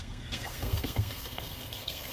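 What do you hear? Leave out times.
Kitchen faucet running into a sink, rinsing freshly skinned turrs.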